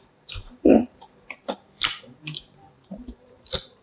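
Someone eating curly French fries: scattered small crunches and clicks of biting and chewing, with one brief low sound about a second in.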